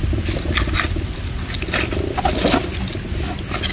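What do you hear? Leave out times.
Light rustling and scattered small clicks of something being handled.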